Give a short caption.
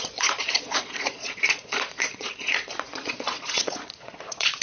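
Close-miked biting and chewing of crispy fried chicken.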